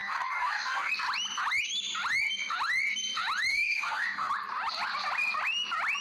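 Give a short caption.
Guinea pigs wheeking.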